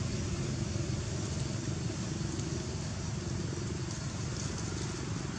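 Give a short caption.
Steady low rumble of distant motor traffic, with three brief high chirps spread through it.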